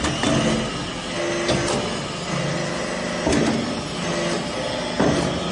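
Vertical hydraulic press running: the hydraulic unit hums with tones that step up and down in pitch as the ram moves down into the mould. Several sharp metallic clunks come through it.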